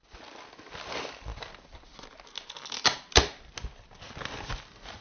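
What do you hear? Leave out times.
Cereal packaging being opened and handled: cardboard tearing and the crinkling of the plastic inner bag. It starts with a few soft rustles.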